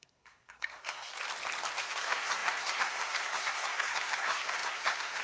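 Audience applauding: a few scattered claps in the first second quickly build into steady, dense applause.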